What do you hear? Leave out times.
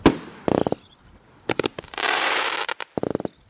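A 500-gram multi-shot consumer fireworks cake firing.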